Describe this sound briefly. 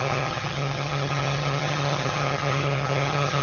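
US Marine AAV7 amphibious assault vehicle's diesel engine running steadily under way through water.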